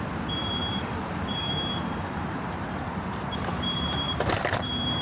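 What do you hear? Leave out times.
A steady low rumble of vehicle engines.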